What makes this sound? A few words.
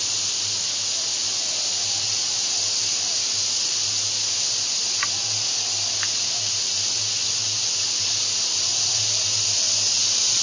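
hiss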